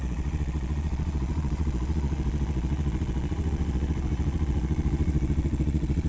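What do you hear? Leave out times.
Kawasaki Z250's parallel-twin engine idling steadily through an aftermarket Termignoni slip-on muffler fitted with a dB killer, an even, pulsing exhaust note.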